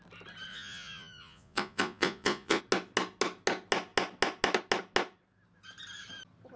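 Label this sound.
mallet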